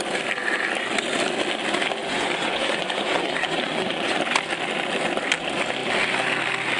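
Skateboard wheels rolling over rough asphalt: a steady gritty rolling noise with scattered small clicks.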